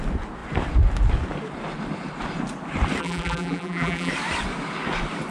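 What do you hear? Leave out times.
Footsteps walking on a dirt forest trail, a steady patter of small crunches and clicks.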